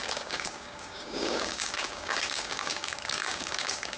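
Plastic pastry wrapper crinkling as it is handled, in short runs of crackles with a lull about a second in.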